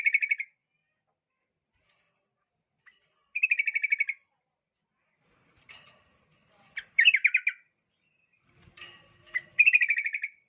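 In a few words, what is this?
bulbul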